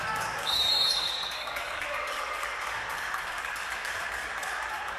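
Referee's whistle blown once for about a second, shortly after the start, over a steady hubbub of voices echoing in a large gym. There are a few faint knocks from a basketball and shoes on the court.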